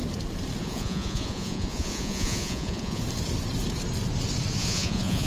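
Rain falling on the roof of a fifth-generation Toyota Prius, heard inside the cabin as a steady hiss over road rumble; it comes through a lot even with the roof shade closed.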